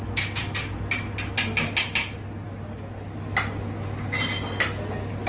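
Cutlery clinking against plates at a meal: a quick run of clinks in the first two seconds, then a few single clinks, one with a short ring, over a steady low hum.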